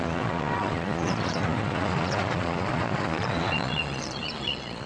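Outdoor city ambience: a steady noise of distant traffic with small birds chirping now and then, the traffic noise easing off a little near the end.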